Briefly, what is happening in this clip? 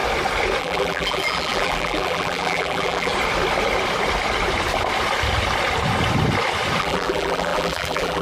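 Small rocky stream running steadily, a constant rush of water.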